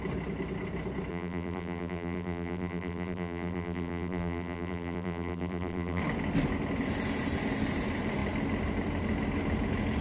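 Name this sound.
railbus engine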